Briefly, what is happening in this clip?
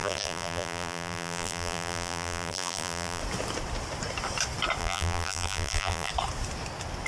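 Handling of a glass jar of moonshine and small camp kit.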